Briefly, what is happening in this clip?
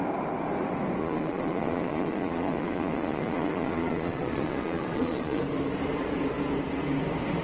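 Madrid Metro Line 6 electric train pulling into an underground station: steady running noise from wheels and motors, with a falling electric whine as it brakes.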